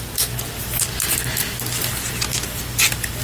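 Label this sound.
trading cards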